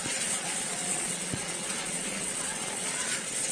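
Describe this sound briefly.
Soft rustling of tissue paper as its folded layers are pulled apart by hand, with a few faint crinkles, over a steady background hiss.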